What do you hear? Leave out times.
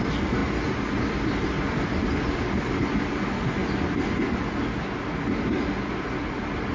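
R62A subway train pulling away along the track, its wheels clicking irregularly over the rail joints, the running noise slowly fading as it goes.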